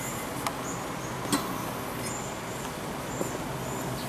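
Outdoor ambience: a steady low background haze with short high chirps repeating roughly once a second, and two brief sharp clicks about a half and one and a half seconds in, the second louder.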